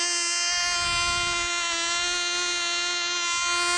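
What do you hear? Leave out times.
Cox TD .010 glow engine on a tiny RC plane running flat out with a high, steady buzzing whine, only about 22,000 rpm rather than the usual 30,000 on this fuel.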